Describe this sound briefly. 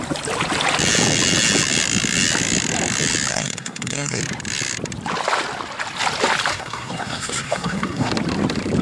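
Water rushing and splashing along the hull of a Hobie Adventure Island sailing kayak under way, with wind on the microphone.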